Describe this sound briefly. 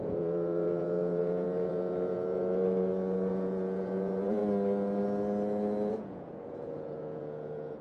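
Lambretta scooter's Targa Twin 275cc twin-cylinder two-stroke engine run hard on the road.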